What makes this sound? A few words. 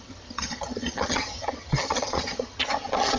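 chewing crisp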